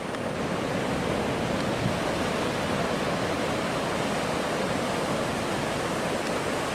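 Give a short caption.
Ocean surf breaking and washing up a sandy beach, a steady rushing noise.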